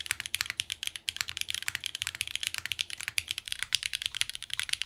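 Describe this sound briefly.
Continuous typing on a daji Trill60 custom 60% mechanical keyboard with broken-in, stem-lubed Cherry Hyperglide Black linear switches in an O-ring-mounted full aluminium plate, under GMK keycaps: a steady, fast stream of keystrokes without pause.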